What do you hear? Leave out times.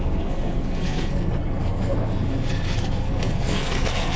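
Steady low hum of a car running, heard inside the cabin, with a few faint clicks over it.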